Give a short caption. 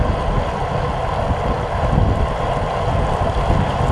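Wind rushing over a bicycle-mounted action camera's microphone at about 30 km/h, with tyres hissing on wet pavement. The steady rumble is broken by a few faint ticks late on.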